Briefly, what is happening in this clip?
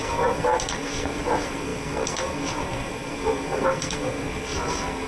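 Computer mouse clicking at an irregular pace, each click a quick double tick of press and release, over a faint steady background hum.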